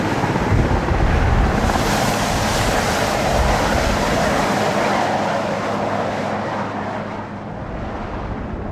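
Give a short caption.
Sikorsky VH-3D Sea King helicopter (Marine One) lifting off and climbing away: a high turbine whine over heavy rotor thumping and rumble.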